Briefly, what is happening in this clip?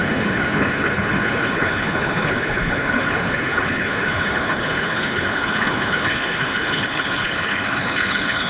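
Scale RC trucks driving: a steady high whine from their electric drives.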